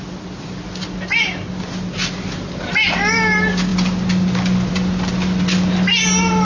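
Domestic cat meowing three times: a short meow about a second in, then two longer, drawn-out meows around two and a half and five and a half seconds in, calling for attention.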